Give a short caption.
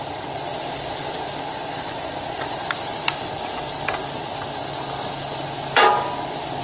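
Seafood sizzling steadily in a cast iron skillet on a propane camp stove.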